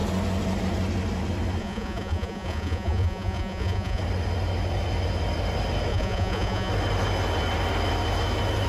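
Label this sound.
diesel locomotive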